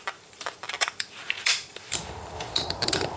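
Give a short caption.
Small plastic parts clicking and tapping as a circuit board and camera block are fitted into a white plastic housing: a string of sharp, irregular clicks.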